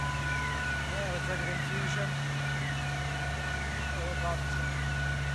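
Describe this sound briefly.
Diesel engine of a one-third scale Flying Scotsman replica miniature locomotive running steadily, heard from the carriage behind.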